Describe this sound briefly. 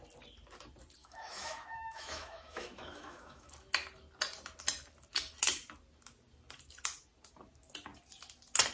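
Crisp fried crab shell cracking and crunching as it is pulled apart by hand and chewed, in sharp irregular snaps with wet chewing between them.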